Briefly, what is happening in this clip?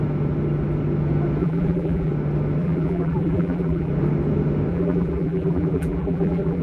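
Steady cabin hum of a Boeing 737-800's CFM56-7B engines running at idle, heard from inside the cabin beside the right engine.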